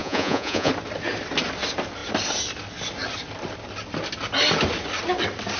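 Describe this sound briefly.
Rustling and light knocks of a jacket being handled in a small, close-sounding cubicle, with brief faint voice sounds.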